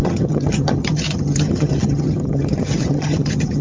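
Steady low rumble of wind buffeting the microphone aboard an outrigger fishing boat, with scattered light clicks.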